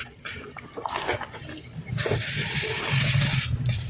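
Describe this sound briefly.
Sauced spaghetti being stirred and tossed in a pan with a utensil: irregular clicks and knocks of the utensil against the pan.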